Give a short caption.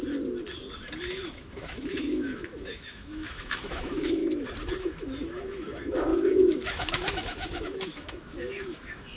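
Pigeons cooing.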